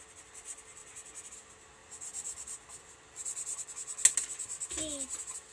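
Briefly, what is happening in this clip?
A dried-out blue marker coloring in on sketchbook paper with rapid back-and-forth strokes, in runs broken by short pauses.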